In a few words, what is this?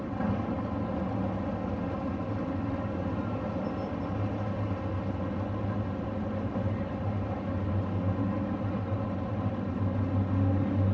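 car engine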